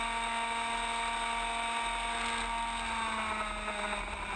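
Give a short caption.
Racing kart engine at high revs through a lap, heard from onboard over low wind and road rumble.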